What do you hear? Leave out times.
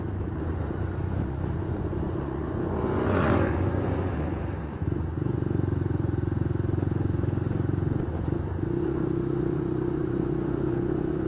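Motorcycle engine running under way.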